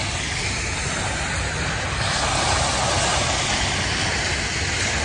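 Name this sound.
waves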